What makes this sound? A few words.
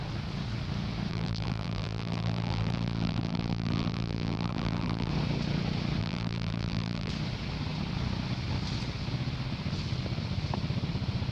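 vehicle engine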